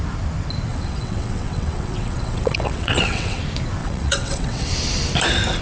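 A steady low hum of room tone. About halfway in, a handful of faint, short clicks and soft hissy rustles start, scattered a second or so apart.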